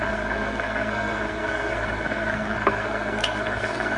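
Steady electrical-appliance hum filling the room, with soft sounds of a fork and spoon working pasta on a ceramic plate and two faint utensil clicks near the end.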